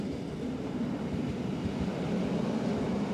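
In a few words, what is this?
train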